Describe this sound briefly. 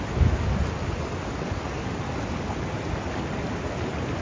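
Mountain stream water rushing over rocks.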